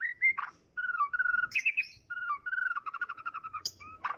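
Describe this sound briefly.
White-rumped shama (murai batu) singing.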